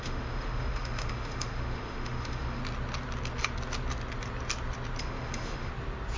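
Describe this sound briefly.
Light clicks and clinks of metal engine parts and tools being handled while a ringed piston is readied for the block.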